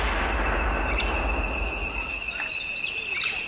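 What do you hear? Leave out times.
Tropical rainforest ambience: scattered bird chirps over a steady, high, thin tone.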